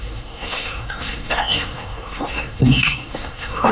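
Crickets chirping in a steady high trill. A sharp knock comes just before three seconds in, followed by a couple of lighter knocks.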